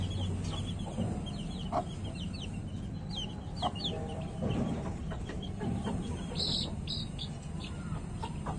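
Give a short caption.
Desi chicks peeping over and over in short high notes.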